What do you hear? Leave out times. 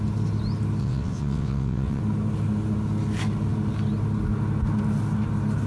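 A steady low mechanical hum under faint rustling and light clicks from hands working with bait and hook among leaves.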